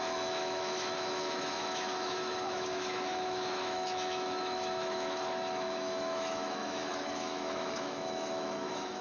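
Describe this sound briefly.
Yung Hua SM6015 steel coil slitting line running as it slits cold-rolled steel strip and recoils the strips: a loud, steady machine noise with several held whining tones.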